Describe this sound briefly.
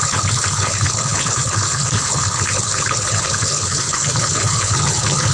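Pot of clear kimlo soup broth at a rolling boil, bubbling steadily with small pops.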